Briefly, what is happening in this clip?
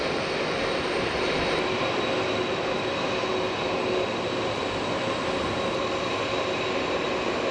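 Boeing 747-400 freighter's four jet engines running at taxi power: a steady rumble and roar with a high, steady whine.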